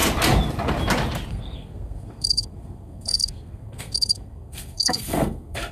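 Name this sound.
garage door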